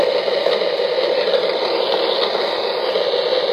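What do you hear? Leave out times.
Steady rain falling: an even hiss with faint scattered ticks of drops.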